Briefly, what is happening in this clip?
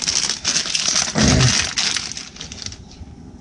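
Clear plastic packaging bag crinkling as it is handled and opened.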